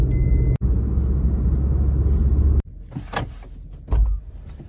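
Car cabin noise while driving, a steady low rumble of engine and tyres heard from inside the car, cutting off sharply almost three seconds in. Then the parked car is much quieter, with a sharp click and a low thump a second later.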